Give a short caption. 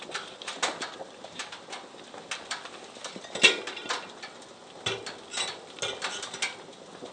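Scattered clinks and knocks of glass jars, metal lids and a stainless pot being handled, irregular and short.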